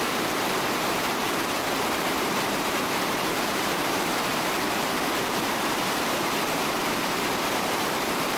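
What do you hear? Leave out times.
Whitewater rapid rushing over boulders: a steady, dense hiss of churning water with no letup.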